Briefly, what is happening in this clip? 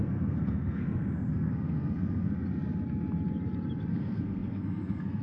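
Traxxas TRX-4 1/10-scale RC crawler driving off-road: its stock electric motor and geared drivetrain run steadily, with a dense low rumble and a faint steady whine.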